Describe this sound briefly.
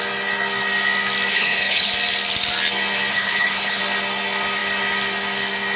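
Wooden paint-brush-handle sanding machine running.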